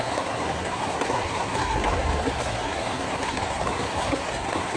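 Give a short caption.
Road noise heard from inside a car driving on a wet highway: a steady hiss of tyres on wet pavement.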